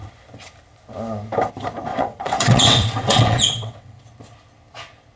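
Gloves being pulled onto the hands: a short run of rubbing and stretching with squeaky bits, loudest about halfway through.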